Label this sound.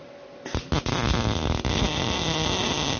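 MIG welder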